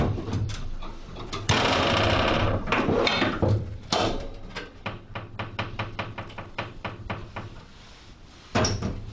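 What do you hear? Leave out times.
Hand metal snips cutting and working an old sheet-steel body panel: sharp metallic snips, knocks and scraping.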